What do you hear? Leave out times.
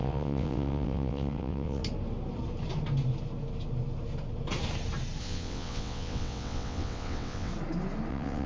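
Scania city bus with a ZF Ecomat automatic gearbox, heard from on board.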